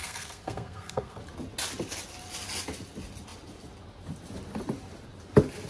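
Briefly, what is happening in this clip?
Packaging being handled as a cardboard suit box is set on a glass counter and opened: tissue paper and plastic rustling.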